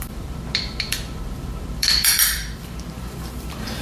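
A metal spoon clinking against dishes while garlic-ginger paste is scooped out and tapped off: a few light clinks, then a quick run of three or four louder ringing clinks about two seconds in.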